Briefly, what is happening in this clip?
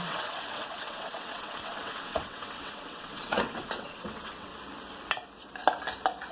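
Red chilli paste and garlic sizzling in hot oil in a frying pan as a wooden spoon stirs it.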